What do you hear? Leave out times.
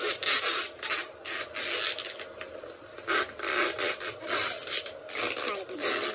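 Clear plastic bag crinkling and rustling in irregular bursts as a turbocharger inside it is wrapped and handled.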